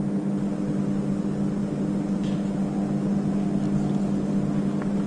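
Steady low hum at a few fixed pitches, with a brief faint scuff about two seconds in.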